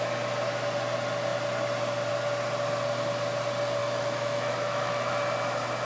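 A 1960s GE portable soft-bonnet hair dryer running: the blower motor in its case sends air through the hose into the bonnet, giving a steady hum with a held mid-pitched whine.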